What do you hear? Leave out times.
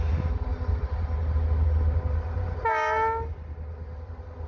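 Approaching Indian Railways goods train hauled by diesel locomotives: a steady low engine drone that swells and fades.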